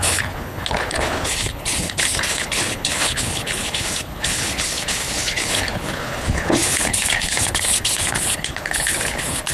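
Aerosol spray-paint can hissing in bursts with short pauses between them, as a rifle's base coat is touched up with paint. A single sharp knock sounds about six and a half seconds in.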